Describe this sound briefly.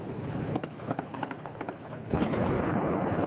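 Shelling with heavy gunfire: a dense, continuous crackle of shots and shell impacts.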